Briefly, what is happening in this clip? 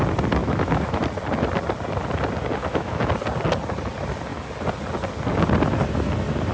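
Wind rushing over the microphone of a motorboat running at speed, with the boat's rushing wake beneath it.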